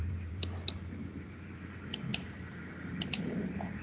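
Computer mouse clicks as points are picked in a CAD program: three quick pairs of sharp clicks about a second apart, then a single click near the end, over a faint low hum.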